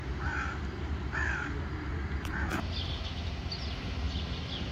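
A bird cawing three times, short harsh calls about a second apart, with two sharp clicks around the third caw. Faint high chirping of small birds follows, over a steady low rumble.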